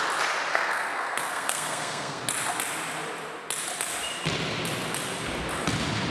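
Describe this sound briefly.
Table tennis balls bouncing and being struck, as sharp clicks at uneven intervals over a steady hall din.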